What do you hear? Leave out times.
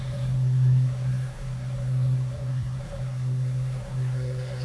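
A low, sustained drone tone on the film's soundtrack.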